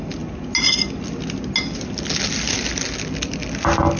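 Metal spoon working a thick, wet paste in a stainless-steel mesh strainer: three sharp clinks about a second apart, each ringing briefly, then a scraping rasp against the mesh, and a dull knock near the end.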